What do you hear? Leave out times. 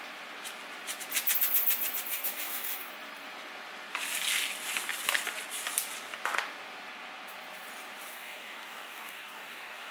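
Handling sounds while making tea.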